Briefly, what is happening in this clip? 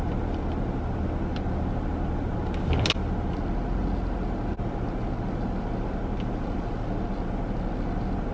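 Car engine idling steadily, heard from inside the parked car's cabin as a low hum.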